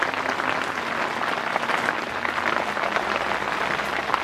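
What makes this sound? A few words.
rain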